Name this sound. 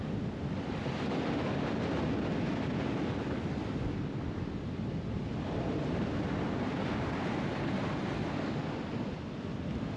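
ocean waves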